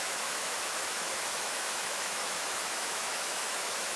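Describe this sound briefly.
Shallow, fast river rushing over rocks in rapids: a steady, even wash of water noise.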